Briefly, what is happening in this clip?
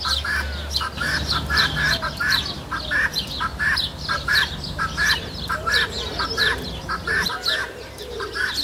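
Birds calling continuously.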